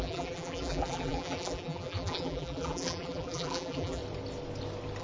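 Beef broth trickling and dripping in a thin stream from a plastic strainer into a glass bowl of broth, with a steady low hum behind it.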